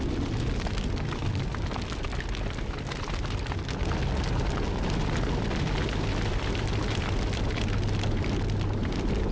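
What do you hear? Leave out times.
Sound of a large fire burning: steady crackling over a low rumble.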